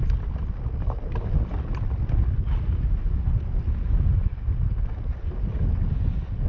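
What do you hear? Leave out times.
Wind rumbling on the microphone as an e-mountain bike rolls over a rough, stony path, with scattered sharp clicks and rattles from the tyres hitting stones and the bike's parts jolting.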